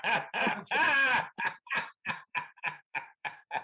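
A man laughing heartily: a run of voiced 'ha' bursts, one drawn-out burst about a second in, then shorter, quicker bursts about four a second that trail off toward the end.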